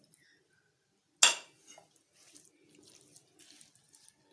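A metal spoon mixing chopped fruit soaked in orange juice in a ceramic bowl, with soft, irregular scraping. One sharp clink about one and a half seconds in.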